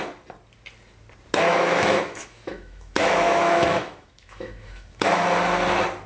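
Stick (immersion) hand blender puréeing chickpeas into hummus, run in four short pulses of under a second each about every one and a half seconds. Each pulse carries a steady motor whine.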